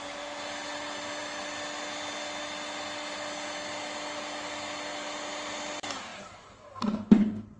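A handheld electric heat gun runs steadily, its fan motor humming under the rush of blown air as it shrinks clear heat-shrink tubing over a banana plug. It cuts off about five and a half seconds in, and a few knocks follow near the end.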